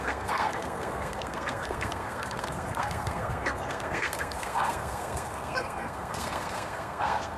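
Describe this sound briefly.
Waterfowl calling.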